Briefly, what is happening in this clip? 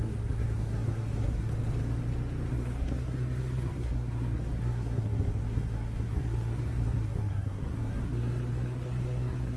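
ATV (quad bike) engine running steadily under way, heard from on board, a low even drone whose pitch shifts a little now and then with the throttle.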